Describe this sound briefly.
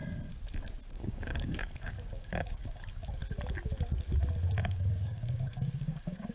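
Muffled underwater sound from a spearfishing dive, heard inside the camera housing.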